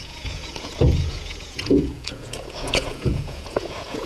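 Hooked peacock bass splashing at the side of a boat as it is landed with a lip grip: a few dull knocks and splashes and several sharp clicks.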